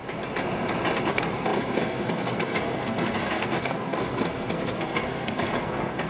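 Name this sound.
train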